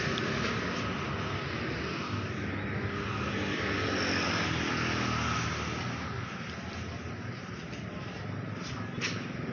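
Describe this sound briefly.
Small motorcycle engines running in street traffic.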